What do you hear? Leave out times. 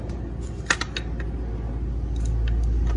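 A low, steady rumble of a motor vehicle engine running nearby, with a few sharp metallic clicks as a camshaft is handled and set into an aluminium cylinder head.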